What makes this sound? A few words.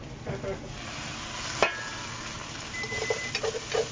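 chopsticks on pan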